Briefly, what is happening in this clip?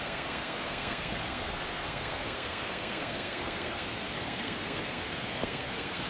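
Waterfall's cascading water rushing steadily: an even, unbroken noise that does not change.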